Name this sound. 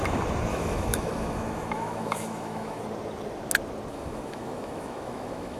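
motorboat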